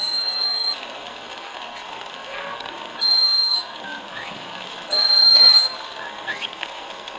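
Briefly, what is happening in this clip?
Handler's shepherd's whistle giving commands to a working Border Collie.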